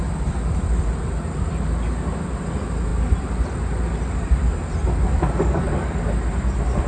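Outdoor ambience: a steady low rumble with faint scattered sounds over it.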